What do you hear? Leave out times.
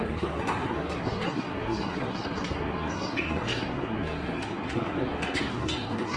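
Domestic canaries in a wire cage giving short, scattered chirps over a steady background hum.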